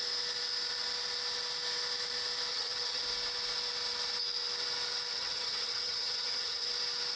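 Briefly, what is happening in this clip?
CNC router spindle running steadily with a high whine, machining counterbores for machine screws in an 8 mm metal plate.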